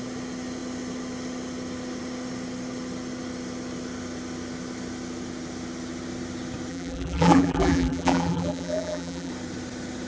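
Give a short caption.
A steady engine hum from idling vehicles.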